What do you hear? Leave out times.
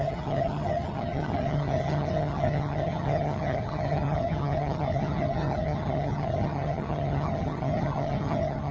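Emergency vehicle siren sounding a fast, steady warble.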